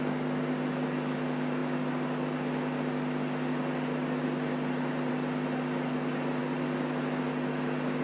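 Steady electrical hum, a low buzz of a few fixed tones over an even hiss, unchanging throughout: room tone with no speech.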